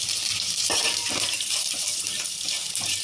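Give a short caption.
A metal spoon stirs and scrapes sliced onions and spice powders frying in a little oil in a metal pot, over a light sizzle. A few sharp scrapes and knocks of the spoon against the pot stand out.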